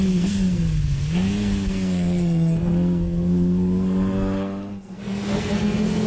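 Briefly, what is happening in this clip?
Historic rally cars being driven hard, one after another, engines revving up and dropping sharply with each gear change.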